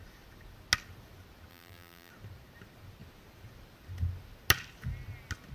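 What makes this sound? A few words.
volleyball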